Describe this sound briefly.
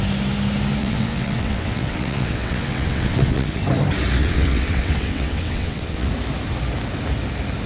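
City traffic on a rain-wet street: steady tyre hiss on wet road with the low hum of passing vehicle engines.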